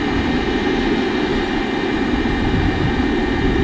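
Handheld electric blower running steadily with a motor whine, forcing air into the coal fire under a homemade steam boiler to raise its pressure.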